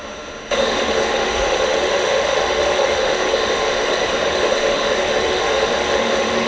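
Steady mechanical hum with several held tones, cutting in suddenly about half a second in over faint background noise.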